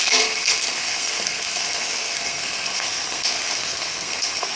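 Egg paratha frying in ghee in a pan, with a faint, steady sizzle. A few sharp clicks of steel tongs against the pan come through it, the loudest about a third of a second in.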